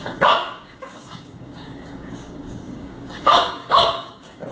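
A pug barking three times: one bark about half a second in, then two quick barks close together about three and a half seconds in.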